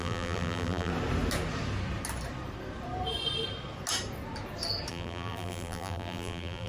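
A few scattered sharp metallic clicks and taps from a hand tool on the mounting bolts of a motorcycle top rack, the loudest about three and a half seconds in, over a low background rumble.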